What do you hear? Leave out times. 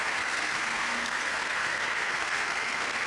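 Audience in a hall applauding, a steady round of many hands clapping.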